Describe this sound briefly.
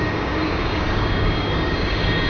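Jet engines of a taxiing KLM Airbus A330 at low thrust: a steady rush of noise with a thin high whine running through it.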